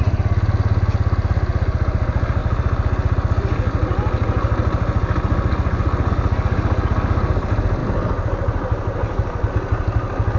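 Motorbike engine running steadily while the bike is ridden along a road.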